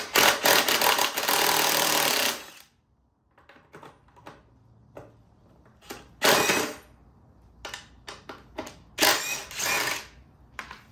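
Cordless impact driver with a 12 mm socket hammering loose the stock exhaust's mounting bolts on a scooter. One long burst of rapid impacts lasts nearly three seconds at the start, then two shorter bursts come about halfway and near the end, with light clicks from the socket and tool between them.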